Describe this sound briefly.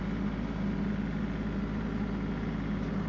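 John Deere 3038E compact tractor's three-cylinder diesel engine running steadily.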